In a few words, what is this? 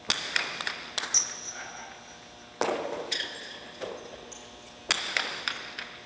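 jai alai ball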